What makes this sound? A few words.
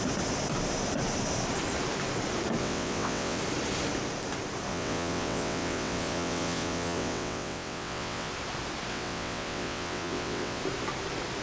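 gas stove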